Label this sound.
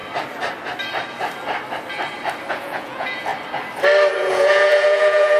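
steam locomotive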